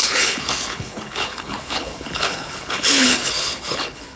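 People biting and chewing raw cucumber: a few faint, crisp crunches and mouth noises. There is a short, louder muffled vocal sound about three seconds in.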